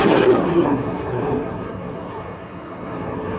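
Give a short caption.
Twin-engine F/A-18 Hornet jet making a pass.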